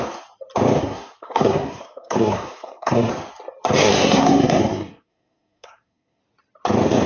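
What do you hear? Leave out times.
Older STIHL chainsaw being pull-started.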